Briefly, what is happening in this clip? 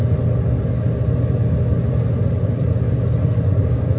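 Steady low mechanical hum that does not change throughout.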